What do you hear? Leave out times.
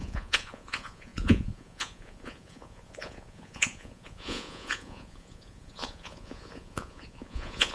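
Close-miked mukbang eating: a person chewing and biting food, with many irregular wet mouth clicks and crunches.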